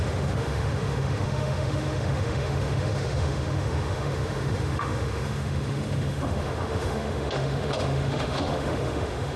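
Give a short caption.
Kobelco hydraulic excavator's diesel engine running steadily under work, with a few sharp knocks from the machine at work.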